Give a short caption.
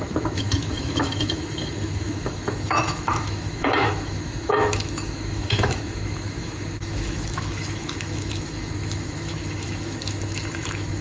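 Crockery clinking and knocking.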